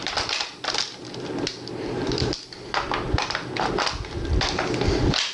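Irregular metal clicks and scrapes as the barrel of a vz. 59 machine gun is pushed and twisted against the receiver, its locking teeth catching instead of seating.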